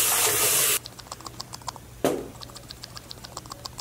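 Tap water running hard into a sink over raw chicken, cutting off suddenly about a second in. Then a single soft thud about two seconds in, over faint, rapid clicking.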